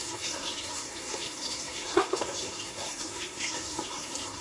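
Water sloshing and trickling in a turtle's aquarium, with one sharp splash or knock about two seconds in and a few faint clicks, over a low steady hum.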